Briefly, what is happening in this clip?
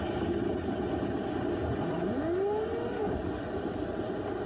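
Dryer-vent cleaning tool running steadily inside a clogged dryer vent, blowing lint and dust out of the exterior vent hood.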